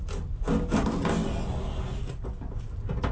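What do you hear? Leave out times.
Masking tape being peeled off a car's painted body panel beside freshly fitted side molding: rubbing, crackling noise with scattered sharp clicks.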